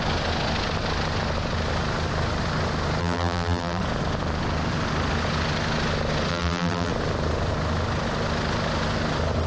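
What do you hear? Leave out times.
Bell 429 twin-turbine helicopter in flight.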